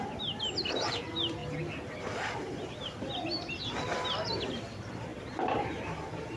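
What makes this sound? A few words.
bird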